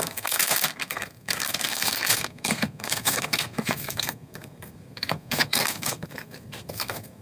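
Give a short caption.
Foil-lined plastic pouch crinkling and tearing as it is opened by hand, in irregular bursts with short pauses.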